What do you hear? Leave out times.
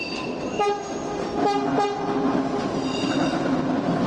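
Dutch NS electric passenger train running past close alongside the platform: a steady low drone with high whining, squealing tones from the wheels and running gear.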